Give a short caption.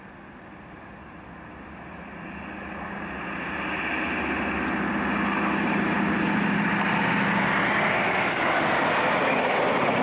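Trains passing: an InterCity express rushing by at speed, with a rising roar of wheels on rail, a steady engine note and two brief high wheel squeals. Later a diesel train's engine drones low as it passes close below.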